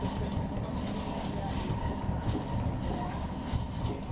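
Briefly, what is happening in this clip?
Singapore MRT train running on an elevated track, heard from inside the carriage: a steady rumble of wheels and car body.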